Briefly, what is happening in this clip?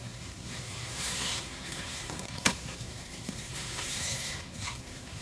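Hands squeezing and crumbling a soft powder paste: quiet crunching, squishing swells with a few sharp clicks.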